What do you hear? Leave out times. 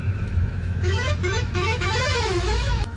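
Steady low road rumble inside a moving car.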